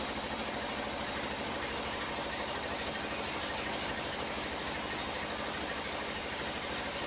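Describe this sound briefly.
Sawmill log saw running steadily as it cuts a slab lengthwise off a dry log: a loud, even, grinding whine with no break.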